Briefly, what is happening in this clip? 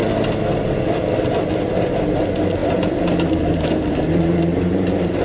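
1937 Riley 12/4 Sprite Special's four-cylinder engine at racing speed, heard from the open cockpit, its revs climbing and dropping several times as the car accelerates and shifts.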